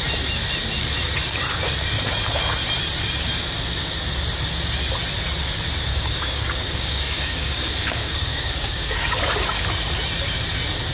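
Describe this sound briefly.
Stream water trickling and splashing as monkeys swim and play in it, over a steady high insect drone, with a few sharp clicks.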